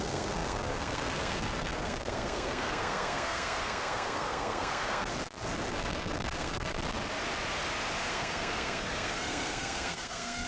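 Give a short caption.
FPV racing quadcopter's brushless motors and propellers, heard through the onboard camera's microphone as a rushing wind noise with a motor whine that rises and falls in pitch.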